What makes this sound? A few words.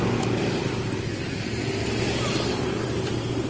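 motorcycle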